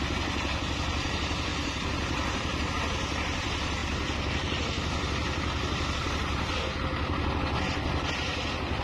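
Single-cylinder diesel engine running steadily under load, driving a circular sawmill blade as a mahogany log is fed through the cut, with a continuous hiss of sawing over the engine's drone.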